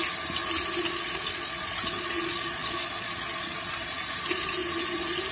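Bathroom sink tap running steadily into the basin while a face is washed with cupped hands.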